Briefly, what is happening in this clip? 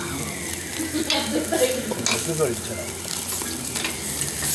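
Chicken sizzling over hot charcoal on a kettle grill, a steady crackling hiss.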